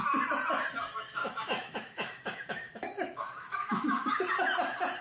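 People laughing hard in quick repeated bursts, which cut off abruptly near the end.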